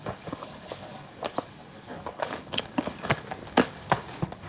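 Soft, scattered clicks and crinkles of a cardboard NBA Hoops trading-card box being handled and opened.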